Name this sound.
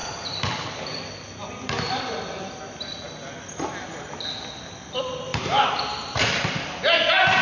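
basketball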